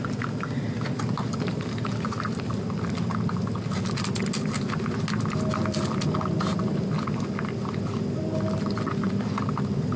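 A baby raccoon chewing cat food out of a paper bowl: faint, irregular small clicks of chewing, busiest a little before the middle.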